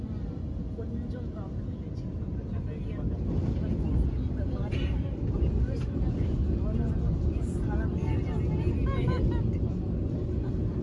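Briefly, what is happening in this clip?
Interior running noise of a moving Vande Bharat Express coach.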